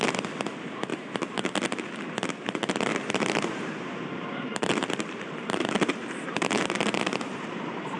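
Fireworks display going off in a rapid barrage: dense clusters of sharp bangs and crackles from bursting shells and rising comets, coming in waves with short lulls between them.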